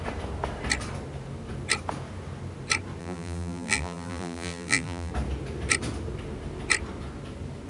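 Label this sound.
clock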